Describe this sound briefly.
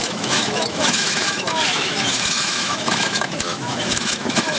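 Busy assembly-floor background: indistinct voices over a steady clatter of small clicks and knocks.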